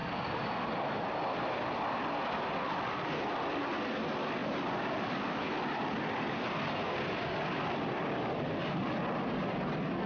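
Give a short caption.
Boeing 737-200's Pratt & Whitney JT8D turbofans at takeoff power as the jet climbs away: a loud, steady jet roar. As the aircraft recedes the high end fades and it settles into a deeper rumble.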